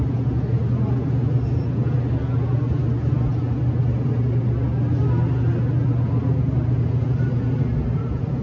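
Steady low machine hum of a supermarket interior, with faint store background noise above it.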